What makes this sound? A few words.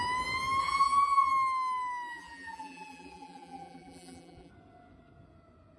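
siren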